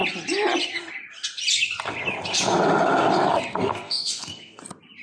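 Rubbing and rustling of a phone being handled and moved, loudest in the middle, with short high chirping sounds around it.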